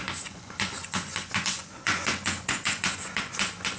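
Chalk writing on a chalkboard: a quick, uneven run of sharp taps and short scrapes, about four or five a second, as letters are written.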